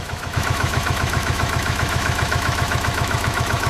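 Auto-rickshaw engine idling with a fast, even putter that grows louder about half a second in.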